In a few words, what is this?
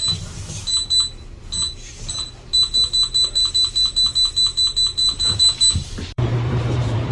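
stud finder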